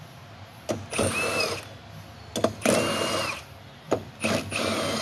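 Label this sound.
power tool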